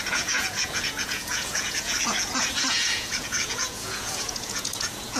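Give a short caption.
A flock of domestic ducks quacking and chattering in many short, overlapping calls.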